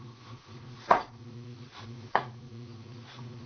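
Shun Santoku knife slicing down through a tomato and knocking on a wooden cutting board, two sharp strokes about a second and a quarter apart. A steady low hum runs underneath.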